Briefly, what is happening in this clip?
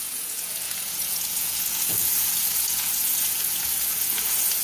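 Oil sizzling steadily in a cast-iron skillet as bread and chopped vegetables fry.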